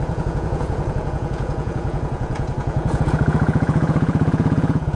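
Motorcycle engine running under way with a fast, even exhaust pulse. It gets louder about three seconds in, with a brief dip near the end.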